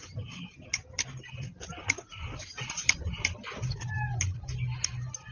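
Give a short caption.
Hobby side-cutters snipping plastic model-kit parts off their runners: many sharp, irregular clicks. Birds call in the background.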